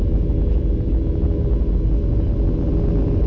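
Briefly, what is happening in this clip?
Boeing 737-800's CFM56-7B turbofan engines at takeoff thrust during the takeoff roll, heard from inside the cabin by the wing. It is a loud steady roar with several steady humming tones, over a deep rumble from the runway.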